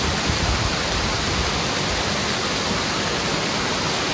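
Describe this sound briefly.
Waterfall pouring over a rock ledge onto boulders and into a pool: a steady, unbroken rush of falling water.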